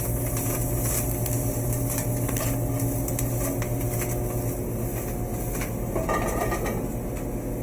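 Steady mechanical hum of a commercial kitchen's ventilation hood running over the gas range, with a few light knocks from a sauté pan being tossed and set down on the burner grate.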